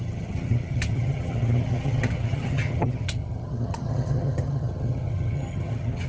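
Steady low rumbling hum with scattered light clicks and taps as a smartphone is handled and pressed on a workbench.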